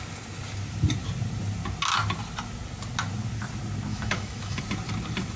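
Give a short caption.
Small screwdriver undoing a screw in the plastic underside of a Microsoft Wireless Mouse 1000: a few faint, scattered clicks and taps of the tool and the handled plastic casing.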